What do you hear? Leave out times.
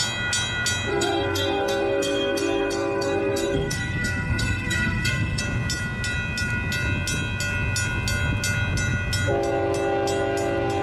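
A diesel locomotive's horn sounds the grade-crossing signal, long, long, short, long, the last blast dropping in pitch as the locomotive passes. Under it runs the engine drone.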